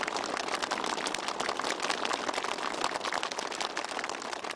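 Crowd applauding: many people clapping at once, steady and dense.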